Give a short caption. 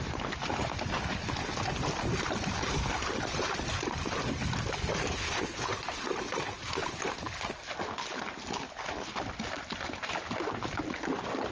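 Tennessee Walking Horses wading through a shallow, rocky stream: hooves splashing through the water and knocking on stream-bed stones in an irregular, continuous patter.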